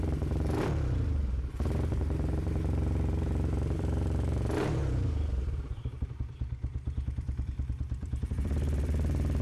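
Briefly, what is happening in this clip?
Yamaha motorcycle's single-cylinder four-stroke engine, just rebuilt with an HHM head and block, running on its first test start. It idles loudly and is blipped on the throttle several times.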